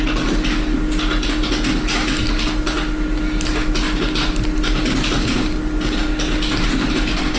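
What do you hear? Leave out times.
Computer keyboard keys tapped in scattered, irregular light clicks, fairly quiet, over a faint steady hum.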